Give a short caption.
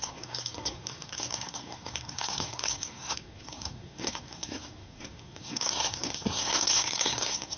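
Foil inner bag of a Koala's March biscuit box crinkling as fingers rummage in it. The rustling comes in two main bouts with scattered small clicks between.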